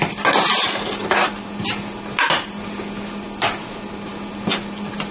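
Metal spoon stirring thick curry in a steel pan, knocking and scraping against the pan in a handful of separate clinks, the loudest about two and a half seconds in. A steady low hum runs underneath.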